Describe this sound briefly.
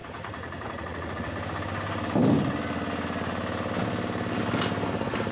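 A tuk-tuk's small engine running at idle with a steady, rapid putter.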